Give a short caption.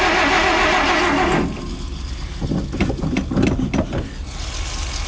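Starter cranking the long-parked 1949 Plymouth's flathead six-cylinder engine in several long bursts with short pauses between, the engine turning over as it is coaxed to start.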